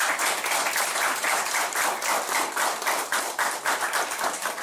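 A roomful of people applauding, with many quick overlapping hand claps, loud throughout.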